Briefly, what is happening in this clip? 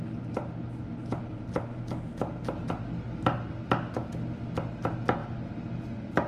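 Chef's knife chopping garlic cloves on a wooden cutting board.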